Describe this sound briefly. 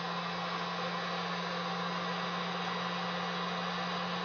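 Electric heat gun running steadily, its fan humming with a low steady tone under a wide rush of blown hot air, as it shrinks heat-shrink tubing snug over a fly-line joint.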